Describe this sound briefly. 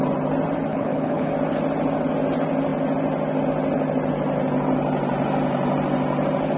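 Diesel engine of a JCB 3DX backhoe loader idling steadily, holding one even pitch with no revving.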